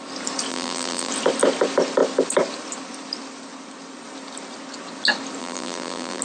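Slotted spatula pressing a puri in hot deep-frying oil, knocking against the bowl about seven times in quick succession, then once more, over a faint sizzle of the oil.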